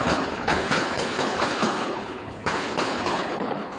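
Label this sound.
sheet metal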